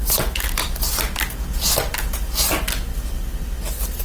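Tarot cards being shuffled and handled, a run of irregular short card snaps and slaps over about three seconds.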